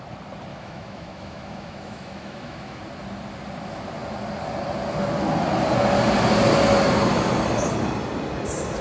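An SJ Rc-class electric locomotive and its passenger coaches approaching and passing close by on the rails, the rumble building to a peak about two-thirds of the way through and easing a little near the end. A steady tone sits over the rumble while the locomotive goes past.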